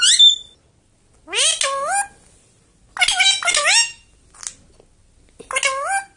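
Indian ringneck parrot calling: four short bouts of high-pitched, upward-sweeping calls. The bout a little after the middle is the longest.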